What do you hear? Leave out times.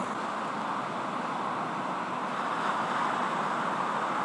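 Breaking surf: a steady, even wash of noise.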